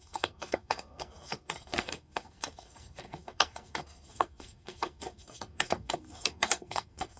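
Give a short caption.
A deck of spirit-animal oracle cards being shuffled by hand.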